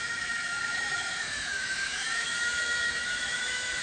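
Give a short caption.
WL-Toys V911 micro RC helicopter's electric motors whining steadily in flight.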